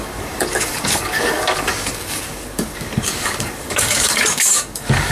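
Light clicks and clatter of a stitched piece of card being handled after machine sewing. A louder papery rustle comes about three and a half seconds in and a low thump just after.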